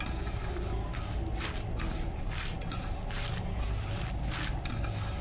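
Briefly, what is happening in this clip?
A hand squishing and mixing finely chopped vegetables with cornflour and sauces in a steel bowl: faint, irregular squelches and scrapes of the mixture against the bowl.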